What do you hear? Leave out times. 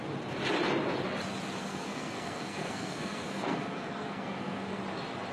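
Foundry casting machinery running with a steady industrial hum.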